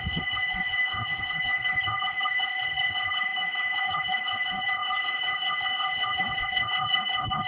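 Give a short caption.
Belgian level-crossing warning bells ringing steadily with a rapid, even beat, warning that a train is approaching and the barriers are about to lower.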